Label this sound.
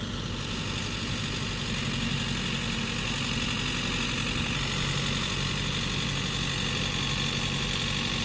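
tractor engine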